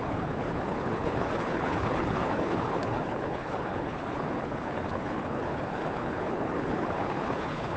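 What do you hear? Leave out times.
Wind rushing over the microphone of a paraglider's camera in flight: a loud, steady rush of airflow that swells and eases a little from time to time.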